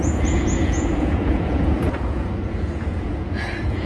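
Outdoor background noise with a steady low rumble from the moving phone microphone during the stair climb. A quick run of about five faint, high, falling chirps comes in the first second.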